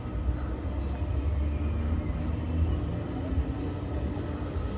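Low, steady vehicle rumble, with short high falling chirps repeated over it near the start.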